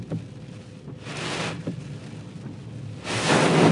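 Sea spray from waves breaking over a ferry's bow dashing against a car windscreen, heard from inside the car: a short surge about a second in, then a much louder, longer one near the end.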